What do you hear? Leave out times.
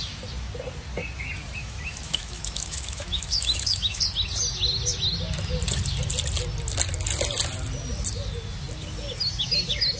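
Vegetables being washed by hand in a plastic basin of water, the water sloshing and dripping as they are rubbed and lifted out. Small birds chirp in quick runs of calls several times.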